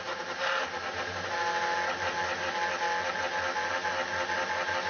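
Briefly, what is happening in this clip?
CNC 3018 Pro Max router milling a copper-clad circuit board with a 30-degree V-bit: the spindle motor runs with a steady whine as the bit cuts isolation traces about 0.2 mm deep. The sound changes briefly a few times along the way.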